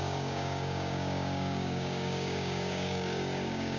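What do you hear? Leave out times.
Pickup truck engine running hard and steady at high revs, under load as the truck drags a weight-transfer sled down a pulling track.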